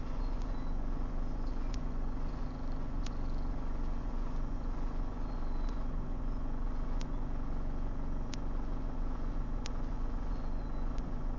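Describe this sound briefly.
Bus engine running with a steady low hum and rumble, heard from inside the passenger saloon.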